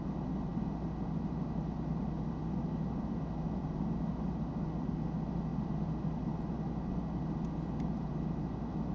Soundscapes > Other
inside of my freezer
sounds like a delta flight own sound recorded with iphone 16 pro voice memos app
freezer, fridge, ice